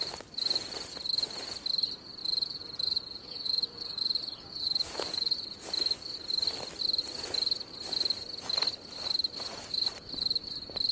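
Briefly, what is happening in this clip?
Crickets chirping steadily in a fast, even pulse, faint night ambience.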